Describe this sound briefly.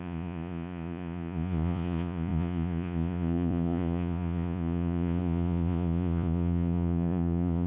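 Cabin noise inside an Airbus A380 taxiing: a steady low rumble from the engines and rolling gear.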